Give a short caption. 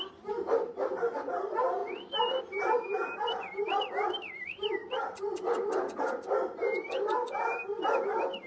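Dogs barking over and over, with high, wavering whines among the barks.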